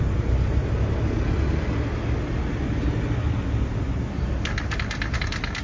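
Steady low rumble of road traffic. About four and a half seconds in, a quick run of a dozen or so sharp rattling clicks from the mixing ball of an aerosol can of gasket sealant spray being shaken.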